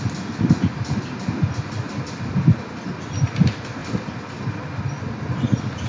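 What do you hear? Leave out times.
Computer keyboard typing: irregular key clicks over a low, uneven background rumble.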